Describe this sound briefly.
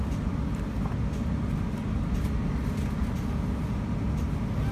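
Steady low rumble of a tram's passenger cabin while the tram runs.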